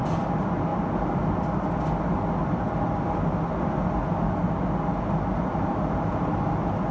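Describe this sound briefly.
Steady inside-the-cabin drone of a Boeing 777-300 climbing under power from its Rolls-Royce Trent 800 engines. It is a low rumble with a thin, even whine held over it.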